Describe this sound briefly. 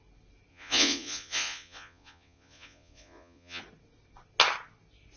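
A few scattered short clicks and knocks around a steel pan of cashews dry-roasting without oil, with quiet stretches between them.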